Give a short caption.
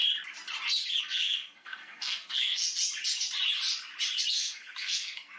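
Pet budgerigars chattering continuously, with frequent short, sharp squawks.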